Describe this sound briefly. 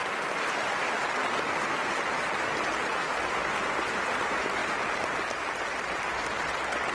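A large audience applauding steadily.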